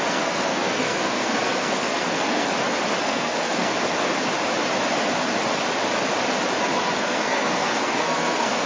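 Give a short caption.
A shallow, rocky river rushing over stones in small rapids, a steady rush of water.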